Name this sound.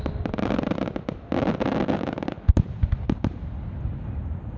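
fireworks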